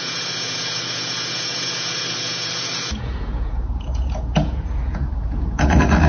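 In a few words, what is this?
deburring tool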